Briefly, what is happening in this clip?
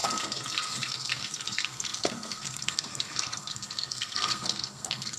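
Hot oil sizzling and crackling in a wok with frying curry leaves: a steady hiss full of small pops. A metal spatula knocks against the pan a few times.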